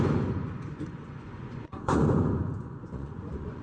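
Two .44 Magnum shots from a Smith & Wesson Model 329PD revolver, about two seconds apart. Each is a sharp crack followed by a long echoing tail off the walls of an indoor range.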